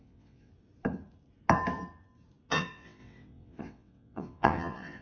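A wooden spoon knocking against a ceramic bowl of cauliflower wings as they are tossed in sauce: about six separate clinks, a couple of them ringing briefly.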